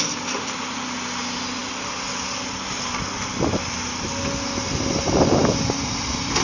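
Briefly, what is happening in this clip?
Volvo crawler excavator's diesel engine running steadily under load, with a hydraulic whine, as it swings and digs.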